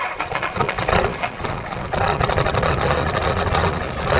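Nissan Patrol ute's TD42 diesel engine idling just after a cold start, with a fast, even clatter.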